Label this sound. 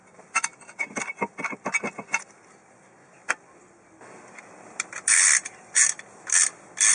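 brake pads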